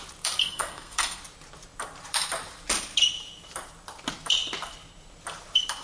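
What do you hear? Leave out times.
Table tennis ball clicking back and forth off rackets and table in a practice rally, a quick run of sharp pings with a short ring off the tabletop.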